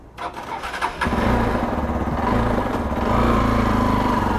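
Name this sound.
motorcycle engine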